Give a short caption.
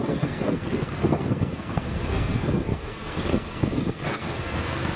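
Wind buffeting the microphone in irregular gusts, a low, uneven rumble over outdoor ambience.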